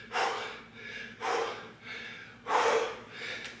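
A man breathing hard with exertion through a set of dumbbell clean and presses: four forceful breaths, a little over a second apart.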